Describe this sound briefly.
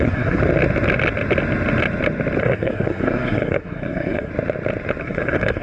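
Steady, muffled running of the jet-ski engine that drives the flyboard, dull with little treble, overlaid by constant rubbing and knocking close to the microphone.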